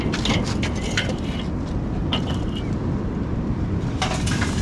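Lit charcoal being tipped out of a metal chimney starter into a kettle grill: a few light metal clinks, then a short rush of coals clattering and crackling into the grill near the end, over a steady low rumble.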